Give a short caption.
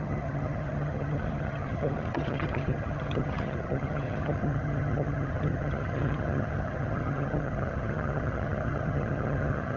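Steady wind rumble buffeting the microphone on a sit-on-top kayak on open water.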